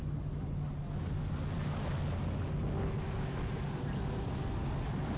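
A boat's engine running steadily under way, a low, even hum, with wind rushing over the microphone.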